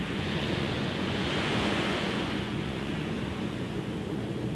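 Small waves washing onto the shore, one swelling up about two seconds in, with wind rumbling on the microphone.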